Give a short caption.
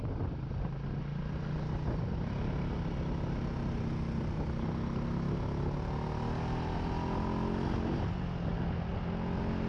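Off-road vehicle's engine running under load while driving over soft beach sand and dunes.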